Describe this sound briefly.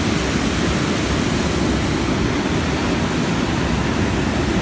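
Steady rushing of river water pouring over a low dam: an even, unbroken noise, heaviest in the low range.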